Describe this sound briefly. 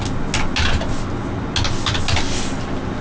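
Typing on a computer keyboard: irregular light key clicks, some in quick runs of several.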